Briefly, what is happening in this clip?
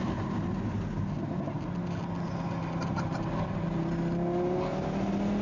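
2015 Audi RS3's 2.5-litre turbocharged five-cylinder engine, heard from inside the cabin, pulling under acceleration with its exhaust valves open in Dynamic mode: the note rises in pitch, drops back at an upshift and rises again.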